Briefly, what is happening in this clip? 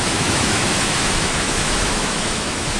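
Pacific surf breaking and washing over a shore of rounded volcanic boulders and pebbles, swelling in several successive waves, with wind buffeting the microphone.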